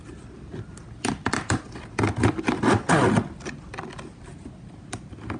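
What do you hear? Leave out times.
Stiff plastic strapping band being worked by hand through a woven bag: irregular scratchy rustles and sharp clicks of the plastic strips.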